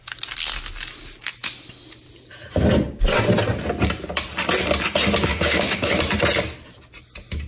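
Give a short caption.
Handling noise of a plastic fog-light housing on a plastic surface as a screwdriver is brought to its adjustment screw.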